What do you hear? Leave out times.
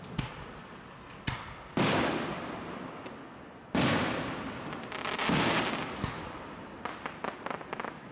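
Aerial fireworks shells bursting.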